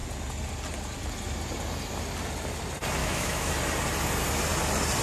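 Mercedes M117 V8 engine running steadily, stepping up slightly in level about two and a half seconds in. The engine still has a lumpy idle misfire, which the owner suspects is a fuel issue.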